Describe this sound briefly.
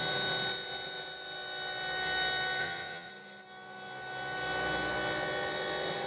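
CNC milling machine cutting pulley teeth with an end mill.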